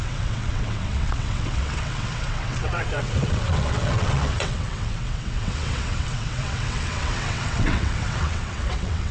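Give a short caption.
Jeep engines running at low speed as the Jeeps crawl up a rutted dirt trail: a steady low rumble that swells at times.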